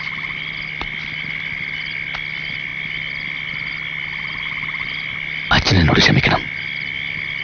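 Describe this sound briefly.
Night chorus of frogs croaking and insects chirring steadily.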